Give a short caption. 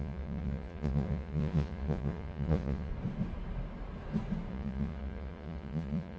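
A train running on the rails.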